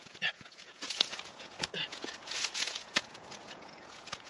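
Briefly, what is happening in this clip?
Dead branches and logs being handled and dropped on a leaf-littered dirt trail, with footsteps: scattered knocks, snaps and rustles.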